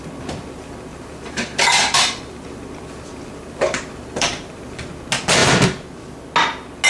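Pressure cooker lid being handled: a series of separate knocks and clatters of metal and plastic, with a short scrape midway and a brief metallic ring in a cluster of clatters near the end.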